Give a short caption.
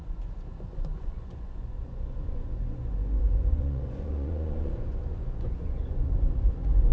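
Inside the cabin of a moving 2012 Volkswagen up!: its 1.0-litre three-cylinder engine and road rumble. The engine note rises several times as the car accelerates.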